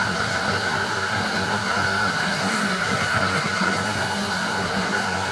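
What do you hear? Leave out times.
Steady machine hum with an even hiss, holding one level with no changes.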